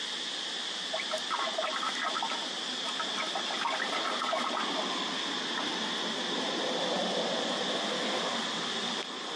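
A stick poking and stirring water inside a tree hole, with a run of small splashes and gurgles from about one to four and a half seconds in. Under it runs a steady high-pitched insect drone, and there is one sharp click near the end.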